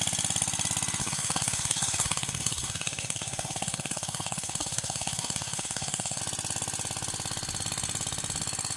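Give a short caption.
The 6.5 HP four-stroke petrol engine of a Greenleaf WP-30 water pump, running steadily.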